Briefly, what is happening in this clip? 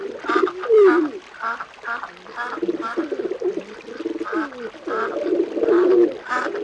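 Pigeons cooing continually, mixed with rapid runs of short calls from ducks quacking.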